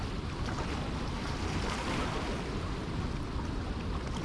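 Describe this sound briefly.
Steady rush of water pouring from the open gates of a dam spillway and churning down the outlet channel, with wind buffeting the microphone.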